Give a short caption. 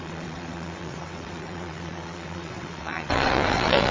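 A vehicle engine running with a steady low hum.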